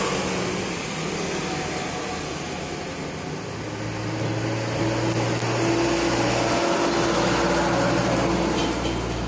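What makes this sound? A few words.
car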